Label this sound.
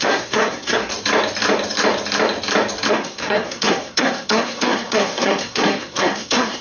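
hydraulic press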